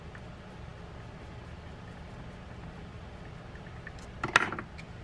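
Small screwdriver tightening a bridge screw on a fishing reel: little more than a steady low hum, then one sharp clack of the screwdriver about four and a half seconds in.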